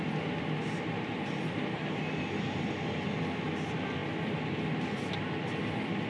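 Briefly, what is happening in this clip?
Combine harvester running steadily under load while harvesting corn, a continuous mechanical drone heard from inside the cab.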